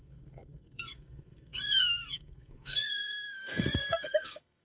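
Cat meowing: a short call about a second in, a falling meow around two seconds, then one long drawn-out meow, with a brief low rumble under it near the end.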